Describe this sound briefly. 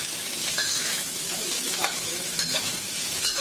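Sliced onions, celery and bell peppers sizzling in hot oil in a wok, with a metal spatula repeatedly scraping and knocking against the wok as they are stir-fried.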